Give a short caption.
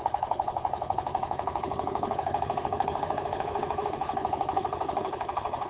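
Single-cylinder diesel engine of a công nông farm truck chugging steadily with rapid even firing pulses, under load as it drives the front winch that hauls the cassava-laden truck up a rocky slope.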